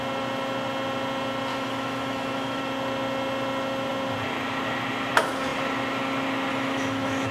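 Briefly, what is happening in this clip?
Horn Metric 65MRE-L hybrid CNC tube bender running with a steady hum, broken by a few sharp clicks.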